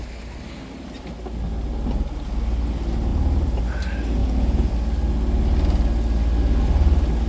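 Catalina 30 sailboat's engine running steadily under power, a low drone, with wind and choppy water noise over it.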